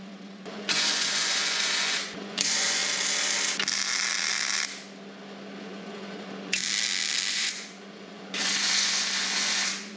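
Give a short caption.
Wire-feed (MIG) welding on a steel table frame.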